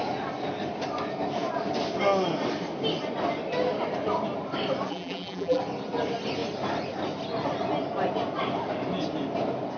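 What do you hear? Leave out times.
Running noise heard inside a moving Shenzhen Metro Line 4 carriage of CSR Nanjing Puzhen stock: wheels on rail with scattered clicks over a steady hum.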